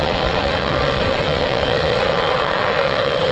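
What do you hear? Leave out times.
Boeing 777-200LR's twin GE90 turbofan engines running at taxi power: a steady jet rumble with a thin high whine over it.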